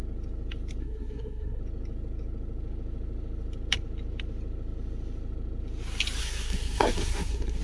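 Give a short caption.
Car engine idling steadily, a low even hum heard from inside the cabin.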